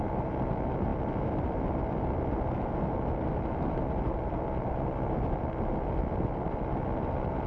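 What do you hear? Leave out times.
Honda RS150R's single-cylinder four-stroke engine running hard and steady at about 8,000 to 8,700 rpm at highway speed, mixed with wind rush on the microphone.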